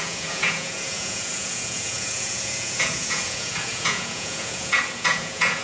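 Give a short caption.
Manual band saw for cutting toilet-paper logs, running with a steady noise as its blade cuts through the tissue log.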